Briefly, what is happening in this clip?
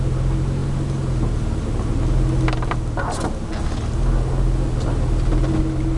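Jeep TJ Wrangler engine running at low, steady revs while crawling along a rutted dirt track, heard from inside the cab.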